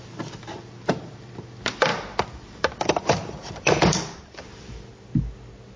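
Plastic clicks and knocks of a mains power cable being plugged into a 3D printer's power inlet and into a power strip, the loudest clatter about three and a half seconds in, followed by a dull thump and a few softer clicks.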